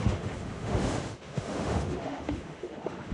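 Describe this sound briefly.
Canoe paddles dipping and pulling through the water in uneven strokes, with splashes and a few sharp knocks.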